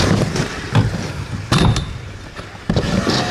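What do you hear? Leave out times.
Skateboard wheels rolling over rough asphalt close to the microphone, a rumbling rush broken by several sharp clacks and knocks of the board.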